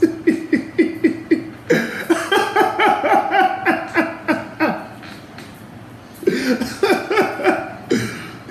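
A man laughing hard in a run of short, repeated ha-ha pulses, in bouts with a brief lull after the middle.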